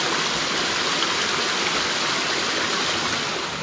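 Water running through hidden channels under the rocks of a nearly dry riverbed: a steady rushing and trickling. It turns a little softer and duller near the end.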